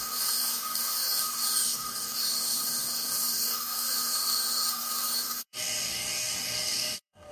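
Small handheld electric disc sander running steadily at a high pitch while sanding a glued scarf joint in a thin wooden strip. The sound breaks off abruptly twice near the end, changing in pitch between the breaks.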